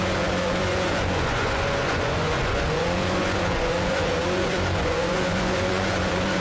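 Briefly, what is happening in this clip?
Short-course off-road race vehicle's engine heard loud from inside the cockpit, held at high revs under way.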